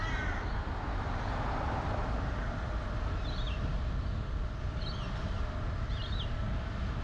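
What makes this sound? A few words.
birds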